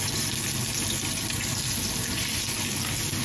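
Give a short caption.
Chicken drumstick karaage deep-frying in oil in a frying pan, with a steady sizzle.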